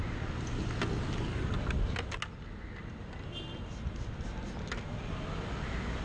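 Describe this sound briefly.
Steady low rumble of vehicle engines and traffic.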